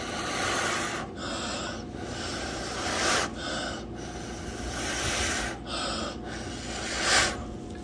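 A person blowing hard at close range onto wet acrylic pour paint to push it out from the centre: several long, breathy blows with short breaks between them.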